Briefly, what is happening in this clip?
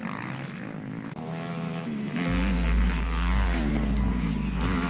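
Off-road motorcycle engines revving up and down repeatedly as dirt bikes accelerate along a dirt track.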